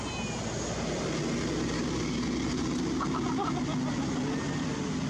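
A motor vehicle engine running close by: a steady low drone that swells slightly. There is a brief high-pitched call near the start and a few short high chirps about three seconds in.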